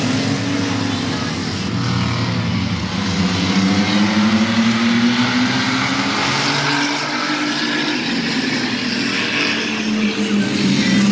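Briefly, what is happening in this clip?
Mini stock race trucks lapping a short oval.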